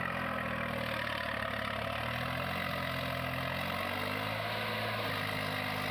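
Swaraj diesel tractor engine running under load as it hauls a loaded trolley through deep mud ruts; its note sags a little and then picks up again about four and a half seconds in.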